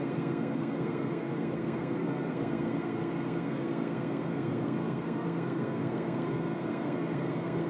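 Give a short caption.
Steady in-flight cabin drone of a McDonnell Douglas MD-11 airliner, heard inside the cabin beside the wing engine: jet engine and airflow noise with a faint steady high whine.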